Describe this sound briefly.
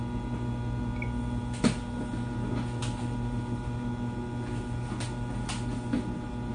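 Steady electrical hum made of several constant tones, with a few faint clicks scattered through it.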